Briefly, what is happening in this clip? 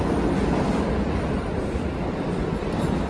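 A New York City subway train coming into an underground station.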